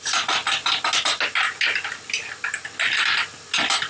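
Computer keyboard typing: quick runs of key clicks, with a short pause about two and a half seconds in and a last couple of clicks near the end.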